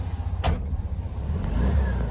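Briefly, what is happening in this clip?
1956 Volkswagen Beetle's air-cooled flat-four engine running on a cold start.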